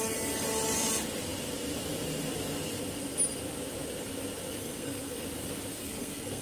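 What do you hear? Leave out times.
Acctek AKZ1515 oscillating-knife CNC cutting machine running while it cuts PU leather: a steady buzzing whir with several held tones from the vibrating blade and drive motors.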